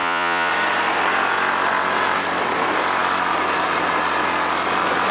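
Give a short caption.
ATV (quad bike) engine running hard while riding a dirt track, its revs rising and falling.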